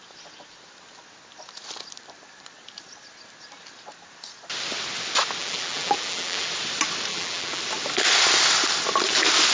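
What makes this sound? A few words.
chicken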